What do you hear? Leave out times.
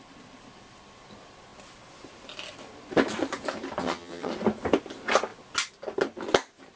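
Workbench handling noise.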